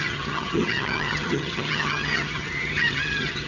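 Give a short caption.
A dense chorus of many waterbirds calling at once.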